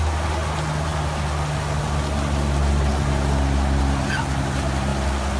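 Steady rush of water at a water-park splash pad, with a low, even hum underneath.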